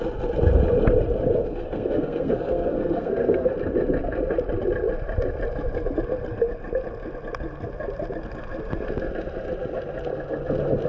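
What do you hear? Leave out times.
Muffled, steady underwater wash of water picked up by a submerged camera, with a few low swells.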